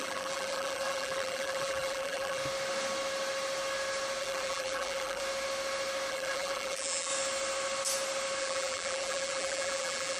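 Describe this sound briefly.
Steady electrical hum of the welding setup.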